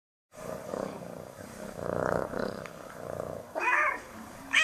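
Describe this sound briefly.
Kittens meowing again and again.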